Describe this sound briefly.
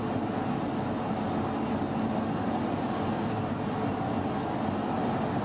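Rome Metro Line C driverless train running through a tunnel, heard from inside the front car: a steady roar of wheels on rail, with a steady hum underneath.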